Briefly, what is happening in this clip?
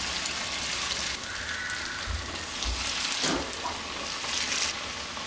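Hot oil sizzling as hand-shaped portions of grated-potato pakoda batter are dropped in to deep-fry. The sizzle swells each time a new portion goes in.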